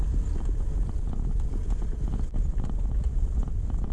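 Wind buffeting the microphone: a loud, steady low rumble that flutters unevenly.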